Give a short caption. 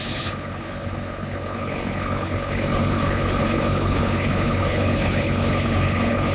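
Sandblasting cabinet in use: a steady hiss of the air-and-abrasive blast over a steady hum.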